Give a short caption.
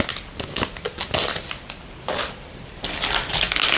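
Hands crinkling and rustling plastic candy wrappers, with sharp clicks of plastic surprise-egg capsules being handled and pulled apart.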